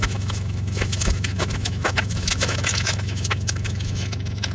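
A taped-up mail-order package being opened by hand: faint, irregular crackles and snaps of scotch tape and packing material being pulled apart, with one sharper snap about two seconds in.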